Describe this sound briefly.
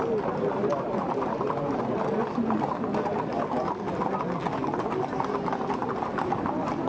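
Hooves of many Camargue horses clip-clopping on a paved street at a walk.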